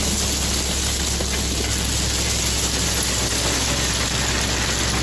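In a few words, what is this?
gravel pouring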